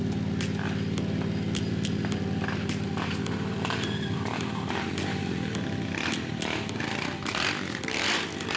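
Motorcycle engine idling steadily and loudly, with short sharp clicks and taps growing more frequent in the last few seconds.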